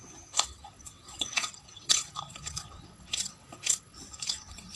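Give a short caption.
Close-miked chewing of soft potato curry and kachori, with many sharp wet mouth clicks scattered throughout.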